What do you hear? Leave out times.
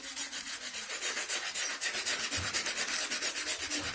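Sandpaper rubbed by hand over a rusty steel horn plate, scrubbing the rust off down to bare steel.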